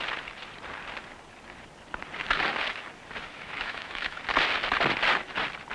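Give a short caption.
Dry maize stalks and leaves rustling and crackling as they are pushed aside and brushed against, in uneven bursts.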